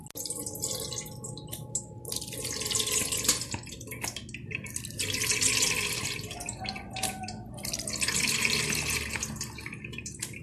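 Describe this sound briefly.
Coconut milk squeezed by hand from grated coconut, splashing and dripping through a mesh sieve into a bowl.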